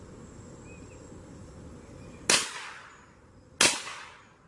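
Two shots from a Remington Nylon 66 semi-automatic .22 LR rifle, about a second and a quarter apart, starting about two and a half seconds in, each trailing off in an echo.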